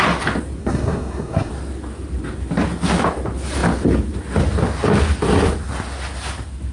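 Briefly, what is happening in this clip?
Laundry being pulled out of the drum of an Indesit condenser tumble dryer: irregular rustling of fabric with soft knocks against the drum and door, coming in short bursts.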